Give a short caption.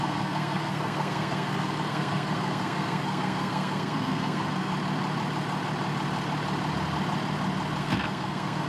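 Steady drone of heavy diesel vehicles idling over a wash of street traffic noise.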